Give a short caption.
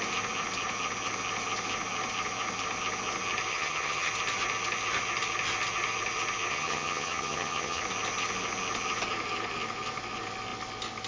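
Drill press motor spinning up and running with a steady whine as a 9/16-inch bit drills a balancing hole into the cast iron body of a lathe chuck.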